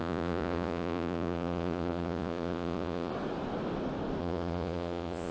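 Ocean surf washing and breaking steadily in the shallows, with wind on the microphone.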